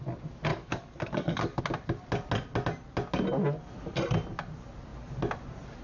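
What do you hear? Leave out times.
Hong Kong egg waffle iron being closed and swung over in its metal stand: metal clanking and rattling.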